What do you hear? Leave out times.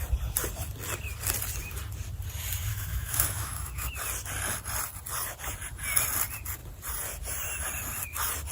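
Myerchin rigging knife shaving thin curls down a wooden stick, a series of short scraping strokes as a feather stick is carved, under a low steady rumble.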